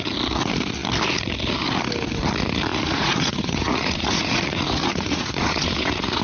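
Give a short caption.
Ice skates scraping and gliding over snow-covered natural ice: a continuous rough rasp broken by many short scratches.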